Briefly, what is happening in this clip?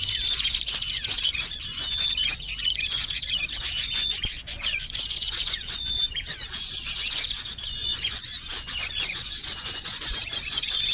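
Bird-trapping lure recording of sooty-headed bulbuls calling in agitation, mixed with a dense chatter of small birds' chirps.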